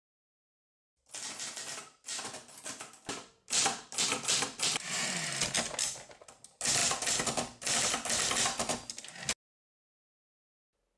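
Typewriter keys being struck in fast runs of typing, with short pauses between runs. It starts about half a second in and stops abruptly near the end.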